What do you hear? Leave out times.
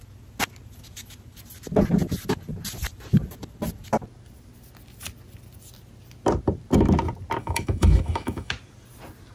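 Handling noise as an air purifier's power cord is uncoiled and plugged into the back of the unit: scattered knocks, thunks and rubbing against its plastic case.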